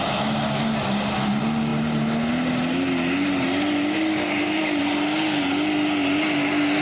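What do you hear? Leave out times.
Super stock diesel 4x4 pulling truck running flat out under load as it drags the sled.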